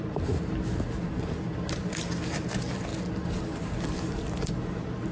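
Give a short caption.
A clear plastic zip-top bag of incense sticks being handled, crinkling, with a few sharp clicks scattered through.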